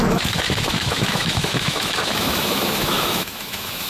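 Dense crunching and scuffing of footsteps and hands on loose, dry dirt, many small crackles close together. About three and a half seconds in it drops suddenly to a quieter outdoor hiss.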